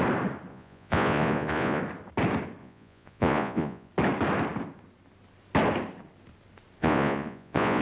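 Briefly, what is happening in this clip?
Gunshots in a shootout.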